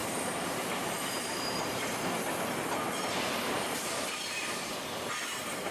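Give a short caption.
Steel wheels of VIA Rail LRC passenger cars squealing against the rails as the train rolls slowly into the station. Several high squeal tones sit over the steady running noise of the cars.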